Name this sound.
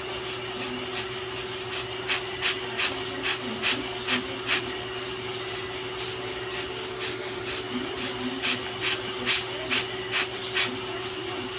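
stick rubbing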